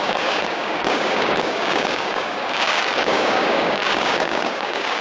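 Fireworks crackling in a dense, continuous stream of sharp pops, swelling louder about three and again about four seconds in.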